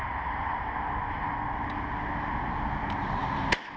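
A single shotgun shot about three and a half seconds in, sharp and much louder than anything else, over steady background noise that drops out for a moment right after the blast.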